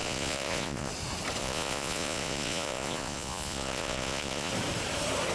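Wind rushing over the camera microphone with steady trail rumble as a mountain bike rides a downhill trail.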